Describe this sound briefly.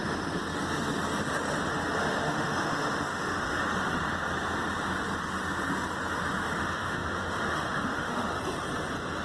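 Passenger train coaches rolling past close by at speed: a loud, steady noise of steel wheels running on the rails.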